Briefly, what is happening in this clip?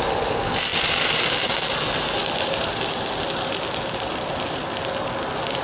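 Beef burger patties sizzling and crackling on a charcoal grill grate, the hiss swelling louder several times as fat drips onto the hot coals.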